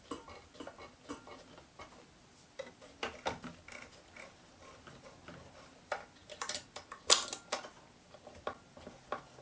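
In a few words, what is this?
lathe chuck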